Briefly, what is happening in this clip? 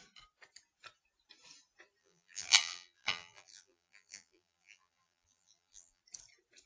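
Chopsticks and a fork clicking and tapping against ceramic plates and a rice bowl while eating. The clicks come irregularly.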